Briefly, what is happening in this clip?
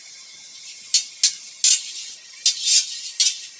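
Metal spatula scraping and knocking against a stainless-steel griddle as it is slid under a burger and lifted.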